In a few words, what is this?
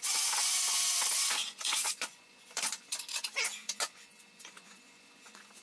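spray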